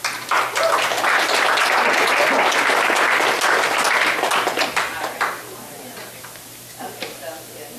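Audience clapping for about five seconds, fading out, followed by faint voices.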